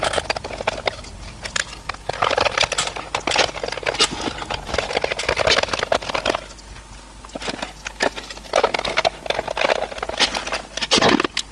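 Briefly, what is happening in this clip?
Irregular clicks, taps and light clattering as hands fit circuit boards, cables and plastic internal parts back into an open projector case.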